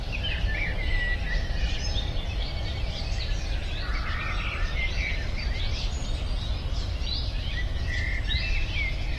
04:00 Berlin, Wuhletal - Wuhleteich, wetland